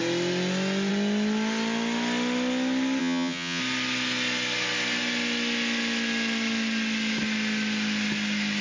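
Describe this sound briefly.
Honda X-4's inline-four, breathing through 41 mm Keihin FCR carburettors and a Wyvern aftermarket exhaust, on a full-throttle dyno power run.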